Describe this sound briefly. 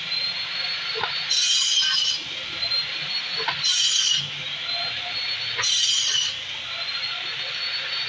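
Table saw running with a steady high whine while laminated chipboard is cut into short pieces.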